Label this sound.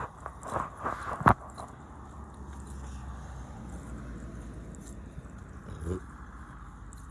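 phone handling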